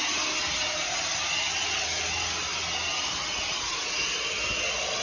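Handheld cordless blower running steadily, a constant rush of air.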